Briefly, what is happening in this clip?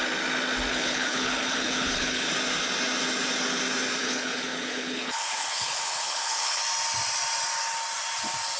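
Robot vacuum running steadily as it drives across a table top.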